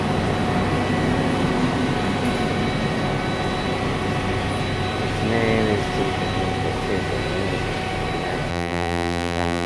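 New York City subway train noise: a steady rumble with a constant hum of several steady tones, and a brief wavering sound about five and a half seconds in.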